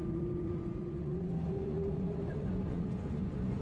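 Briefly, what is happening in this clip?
Airbus A320 cabin noise with the jet engines idling: a steady low rumble with a steady hum on top.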